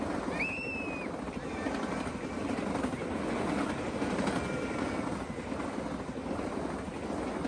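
Passenger coaches of a train passing close at speed: a steady rumble of wheels on the rails. A brief high squeal comes about half a second in.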